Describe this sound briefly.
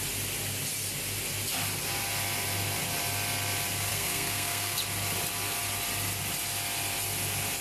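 Automatic coil nail welding machine running steadily with a low hum.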